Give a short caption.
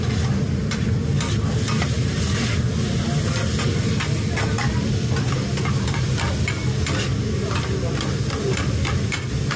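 Sliced steak, onions and peppers sizzling on a flat-top griddle while two metal spatulas chop and scrape rapidly against the steel plate, a fast, uneven run of clicks and scrapes over the sizzle and a steady low rumble.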